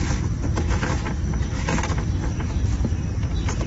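A few faint, light clicks as the plastic cap is screwed back onto a car's coolant expansion tank, over a steady low outdoor background.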